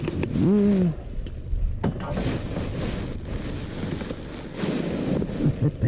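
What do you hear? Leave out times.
Rummaging through wheelie bins: plastic rubbish bags rustling and crinkling, with glass bottles clinking and knocking together in many irregular strokes.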